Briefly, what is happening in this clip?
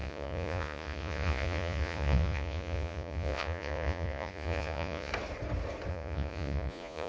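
Bicycle riding along a paved road, picked up by a handheld phone.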